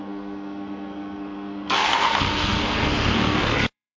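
Honda Hornet 600 inline-four being started: a steady electrical hum, then about two seconds in the starter cranks loudly and the engine fires into a deep running note. The sound cuts off suddenly just before the end.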